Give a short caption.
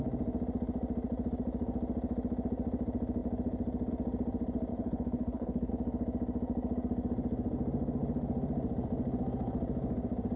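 Suzuki DR-Z400S single-cylinder four-stroke engine running at a steady, even pitch while the bike is ridden along a dirt track.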